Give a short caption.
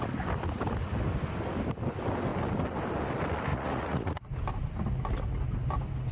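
Wind rushing over the microphone with road and engine noise from a moving vehicle.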